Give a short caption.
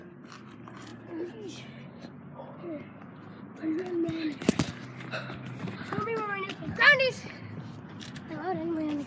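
Children's voices calling out now and then, with rustling and knocks from a handheld phone being moved and rubbed against clothing.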